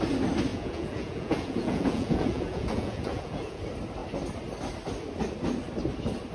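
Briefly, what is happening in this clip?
Mumbai suburban local electric train running at speed, heard from an open coach doorway: a steady rumble with the clickety-clack of wheels over rail joints and points.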